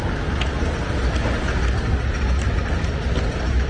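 A loud, steady low rumble with a hiss over it.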